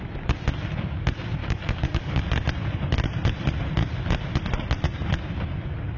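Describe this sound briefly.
Fireworks display: aerial shells bursting in quick succession, sharp bangs often in dense clusters over a continuous low rumble, with a few brief lulls between volleys.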